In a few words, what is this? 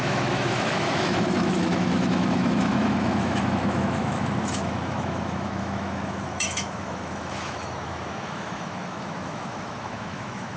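vehicle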